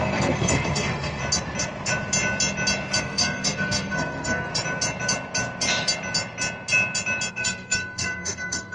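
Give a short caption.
Road traffic passing.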